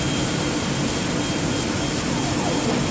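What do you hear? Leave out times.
Heidelberg sheet-fed offset printing press running steadily in the press room: a constant mechanical din with a fast, even beat.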